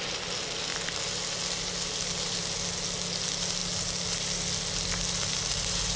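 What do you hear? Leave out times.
Flour-dusted tilapia fillet pieces sizzling as they shallow-fry in hot oil in a pan: a steady, dense hiss, with a steady low hum beneath.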